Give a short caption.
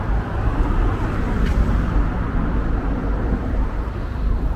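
Road traffic on a wide city street: cars passing close by.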